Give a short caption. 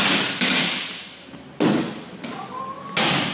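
Hard landings of wheels on skatepark ramps.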